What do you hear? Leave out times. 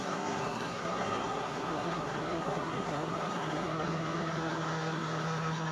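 Loud, steady din of marine diesel engines running in a ship's engine room, with a steady hum over the noise.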